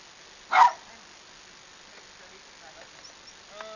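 A dog barks once, a single short, sharp bark about a second in. Near the end a brief call falls in pitch.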